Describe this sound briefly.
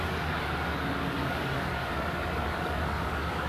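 A Metrolink commuter train's MP36PH-3C diesel locomotive goes by close, its engine a steady low drone over rolling wheels and rail noise.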